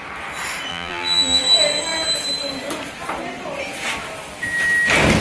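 Interior of a metro car standing at a station, with faint passenger voices. Near the end comes a short high beep, then a sudden loud rush of rail-car noise that keeps going.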